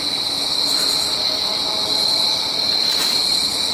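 Crickets chirping in a steady, high-pitched chorus, with a faint click about three seconds in.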